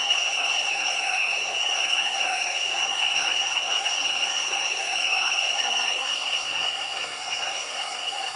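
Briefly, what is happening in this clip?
Option-O Lagom Mini electric grinder with 48 mm conical burrs grinding a 10 g dose of coffee beans at espresso fineness: a steady, high-pitched, slightly wavering motor whine.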